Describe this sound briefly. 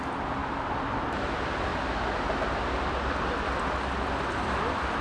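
Steady road traffic noise, cars passing.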